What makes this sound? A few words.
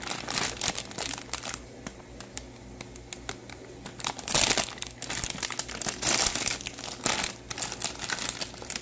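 plastic bag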